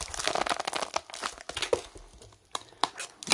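Foam packing wrap and tape on a cardboard box being pulled and torn off, a run of sharp crackles and rips with a short lull about two seconds in.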